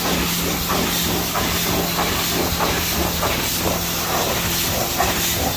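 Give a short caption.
Hot-water carpet extraction stair tool being worked over carpeted stairs: a steady hiss of spray and vacuum suction over a low machine hum. The high hiss cuts out briefly several times as the tool is lifted and moved.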